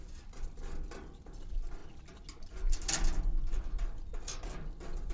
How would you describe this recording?
sows reared outdoors on an industrial scale in bare sandy soil continually, audibly chewing on stones which they drop and play with in their empty metal troughs; abnormal behaviour expressing frustration with nothing to forage, a way of managing stress and coping with a poor diet.